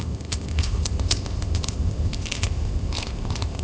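Plastic packet of glue sticks crinkling and crackling in a hand, in scattered short crackles, over a low steady rumble.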